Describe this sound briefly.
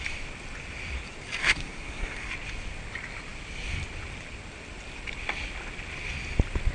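Rushing water of shallow river rapids around a racing kayak, with the splash of paddle strokes and scattered low knocks.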